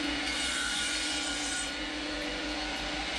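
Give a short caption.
Belt grinder running, with a steel angle-iron piece pressed against the abrasive belt in several passes, a steady grinding rasp over the motor's hum, taking the burrs off the cut edges.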